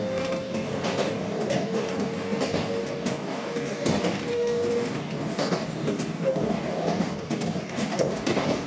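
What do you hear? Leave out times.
Kintetsu Ikoma Line electric commuter train running along the track, heard from the cab: a steady rumble with wheels clicking over rail joints.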